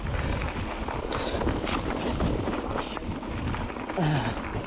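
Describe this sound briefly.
Wind buffeting the microphone.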